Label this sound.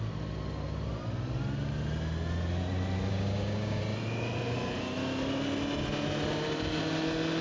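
motorcycle engine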